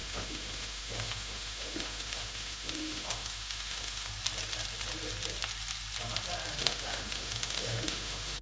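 Pearl couscous and vegetables frying in a stainless steel pan on the stove, with a steady sizzle full of small crackles. The sound cuts off abruptly near the end.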